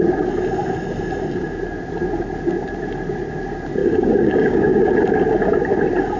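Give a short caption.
Underwater recording of a scuba diver's exhaled regulator bubbles.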